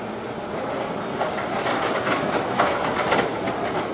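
Casino floor din from slot machines and a coin pusher: a steady mix of machine jingles and clatter, with scattered clicks in the second half.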